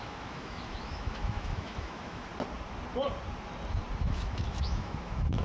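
A rubber baseball popping into the catcher's mitt once, about two and a half seconds in, over wind rumbling on the microphone. A louder sharp knock comes near the end.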